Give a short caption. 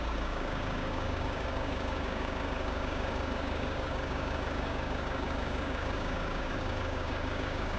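A heavy vehicle engine running steadily without a break, its low drone shifting in strength a few times.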